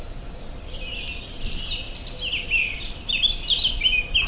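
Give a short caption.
Birds chirping and twittering in a busy, overlapping chorus.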